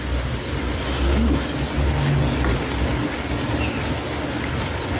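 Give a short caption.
Spatula stirring and tossing mung bean sprouts, cabbage and carrots in a non-stick wok over a soft sizzle.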